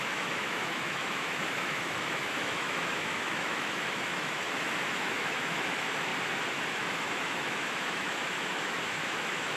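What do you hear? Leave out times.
Heavy tropical downpour: rain pouring down steadily as a constant, even hiss with no let-up.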